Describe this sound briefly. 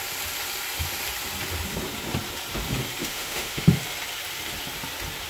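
Thick-cut pork slices for ginger pork (shogayaki) sizzling in a frying pan, a steady frying sizzle with a few light knocks now and then.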